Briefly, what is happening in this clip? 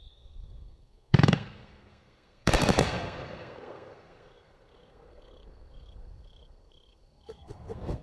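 World Class 'Back The Blue' 500g 25-shot finale cake firing.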